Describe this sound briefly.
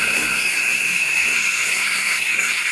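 Espresso machine steam wand.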